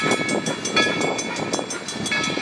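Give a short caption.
Steam locomotive No. 97 departing. A bell clangs in a steady rhythm over the engine's noise.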